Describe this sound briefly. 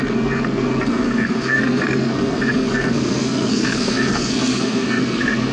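Steady hum and rumble of a bicycle rolling along a paved path, picked up through a bike-mounted camera, with scattered light ticks and rattles.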